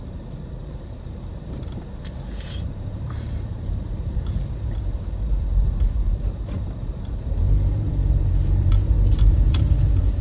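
Car engine and road rumble heard inside the cabin as the car moves off from a stop at an intersection and picks up speed. The rumble grows louder partway through and again about two-thirds of the way in, with a few faint clicks and ticks over it.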